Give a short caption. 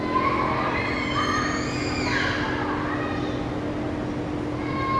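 A steady low hum fills the hall.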